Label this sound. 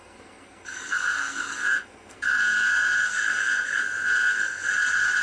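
wood lathe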